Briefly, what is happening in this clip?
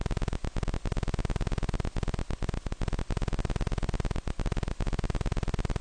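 Steady electrical hum and hiss from a nest camera's audio feed, broken by many brief dropouts.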